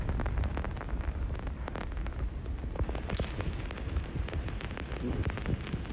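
Low, steady room hum with scattered light clicks and taps, the sound of a phone and a paper sachet being handled close to the microphone.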